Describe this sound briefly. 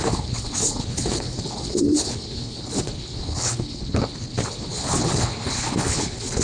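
Irregular soft knocks, taps and rustles of handling, as paper sheets or cards are moved about on a carpeted floor.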